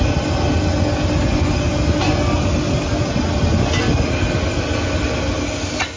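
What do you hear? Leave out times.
Steel wheel rim spinning in a rim-rolling machine, a steady metal-on-metal rolling rumble with a faint steady tone and a few sharp clicks.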